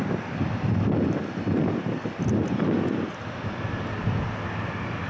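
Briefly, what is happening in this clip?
Boeing 767-300ER on final approach, its twin jet engines growing steadily louder as it comes in low and close.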